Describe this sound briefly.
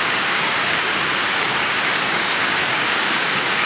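Steady rushing of a waterfall spilling over stepped rock ledges into a river pool.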